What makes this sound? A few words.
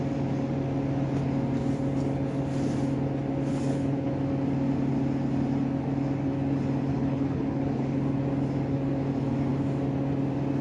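machine hum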